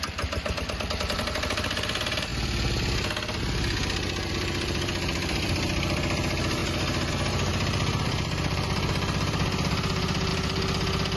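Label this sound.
tractor engine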